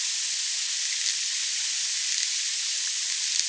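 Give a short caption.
Underwater hydrophone sound in a rock pool: a steady high hiss with faint, irregular scratching clicks, a repetitive scratching sound likely to be prawns feeding on minced pork bait.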